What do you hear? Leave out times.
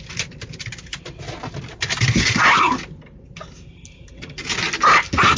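A sequence of dog sounds. It opens with a husky's falling, howl-like call. A long stretch of irregular scuffling and rustling noise follows.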